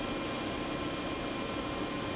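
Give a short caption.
Main spindle of a 1999 Daewoo Puma 200LMSA CNC turning/milling center running steadily at 2,000 RPM with no part in the collet chuck: an even whine of a few steady tones over a hiss.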